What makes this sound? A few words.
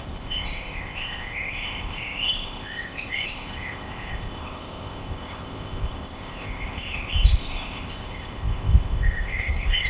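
songbird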